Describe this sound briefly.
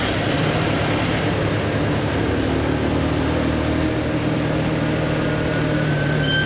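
Motorcycle engine running at a steady cruising speed on the road, its steady hum under heavy wind noise.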